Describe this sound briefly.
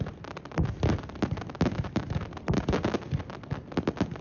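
Fireworks finale.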